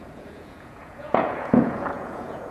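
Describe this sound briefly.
Distant weapons fire echoing across a built-up area.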